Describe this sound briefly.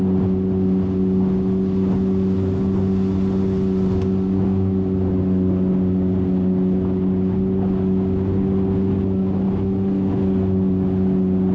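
Motorboat engine running at high speed.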